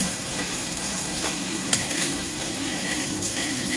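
Hot oil sizzling in a wok with leftover bits of the fried fermented-rice coating, with scattered small crackles and pops over a steady low hum.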